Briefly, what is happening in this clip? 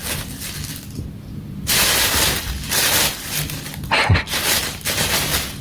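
Plastic bag rustling and crinkling as a cat moves about in it, in bouts broken by short pauses.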